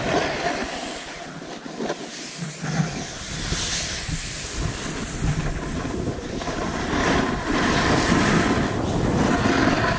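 Skis scraping over packed snow during a downhill run, with wind buffeting the camera microphone; the noise grows louder over the second half.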